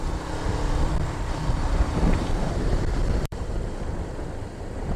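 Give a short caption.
Suzuki GS500E motorcycle's parallel-twin engine running steadily while the bike is ridden, mixed with wind rush on a helmet-mounted microphone.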